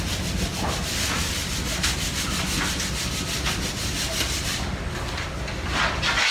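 Hands rubbing over the back of a painted sheet pressed face-down onto fabric to transfer a monotype print: a soft, steady rubbing with faint strokes. About six and a half seconds in comes a louder, brief rustle as the sheet is lifted off the cloth.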